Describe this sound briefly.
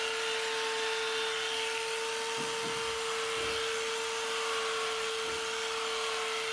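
Electric cattle clippers running with a steady, even hum, their blades shearing the long old hair from a Lakenvelder calf's coat.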